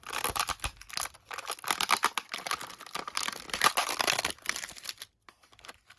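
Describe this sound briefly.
Toy packaging and a pink foil blind bag being handled and opened by hand.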